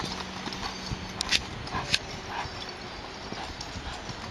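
Horses galloping on loose sand, their hoofbeats running together in a steady rumble, with two or three sharp knocks about one and a half to two seconds in.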